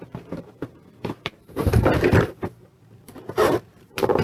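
Cardboard toy-track box being handled and turned over in the hands: scattered light taps and clicks, with a rustling scrape lasting about a second near the middle and shorter ones near the end.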